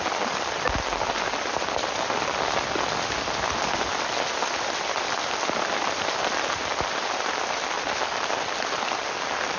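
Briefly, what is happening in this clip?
Steady rain falling on a lake's surface: an even hiss with scattered small drop ticks, unbroken throughout.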